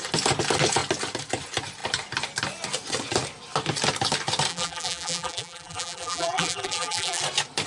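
Hand-beating egg yolks, sugar and cornstarch in a plastic tub for pastry cream: a rapid, steady clicking and scraping of a metal utensil against the tub's sides and bottom.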